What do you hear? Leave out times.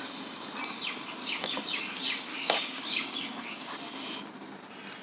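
Noodles being slurped and chewed, with sharp clicks of chopsticks and spoons against a metal pan and a glass bowl.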